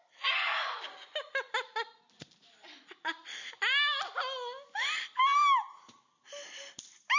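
Girls laughing hard: a string of short, high-pitched giggles and squeals.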